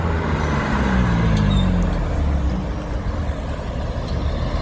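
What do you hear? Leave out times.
A car engine accelerating hard, its note climbing through the revs.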